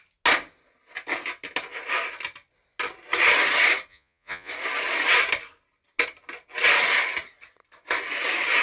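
Fingerboard wheels rolling across a small Tech Deck halfpipe ramp in runs of about a second, about six times with short pauses between. There are a few sharp clacks of the board striking the ramp.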